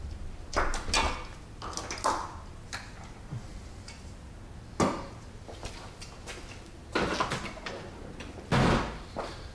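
Scattered knocks, clicks and clanks of tools and parts being handled during engine work, with one loud thud about eight and a half seconds in.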